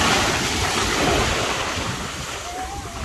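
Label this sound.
ocean waves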